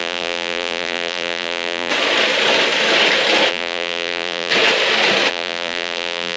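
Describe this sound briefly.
Model J36 locomotive and its train of unfitted goods wagons rolling along model railway track.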